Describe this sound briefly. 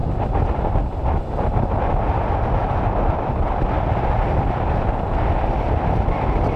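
Loud, steady wind noise battering the microphone of a Honda CBF600 motorcycle riding at road speed.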